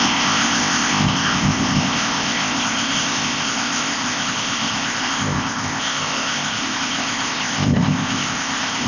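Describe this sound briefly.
A fire engine's engine running steadily, a dense noisy din.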